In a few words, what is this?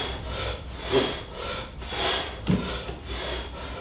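breathing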